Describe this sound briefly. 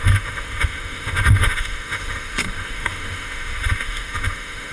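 Mountain bike riding fast down a rocky gravel forest trail: tyres rumbling over loose stones, with sharp knocks from the bike hitting bumps and wind rushing on the microphone.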